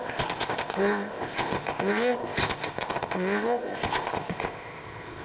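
2020 Toyota Supra's turbocharged inline-six, fitted with a Titan Motorsport downpipe on the stock exhaust and an MHD tune, revved in four quick blips while standing still. Each blip is followed by crackles and pops from the exhaust, and the revs fall back near the end.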